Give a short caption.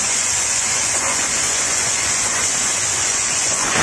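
Leapion T8000 fiber laser tube cutting machine cutting holes in a 1 mm stainless steel round tube. The cutting head's assist-gas jet gives a steady high hiss, with a few brief clicks.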